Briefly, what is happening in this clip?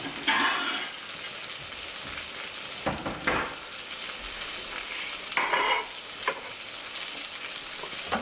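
White fish fillet sizzling steadily in hot butter in a skillet while a spoon bastes it.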